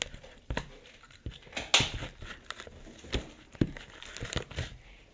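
Clear purple glue slime being squished and kneaded by hand in a plastic bowl, giving irregular crackling pops and squishes, the sharpest about one and a half seconds in, as the last of the activator is worked in and it firms up.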